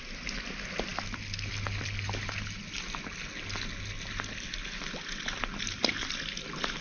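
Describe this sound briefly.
Water trickling and splashing from a swimming pool's fountain, over a steady high chirring of night insects.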